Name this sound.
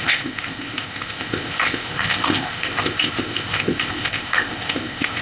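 frying garlic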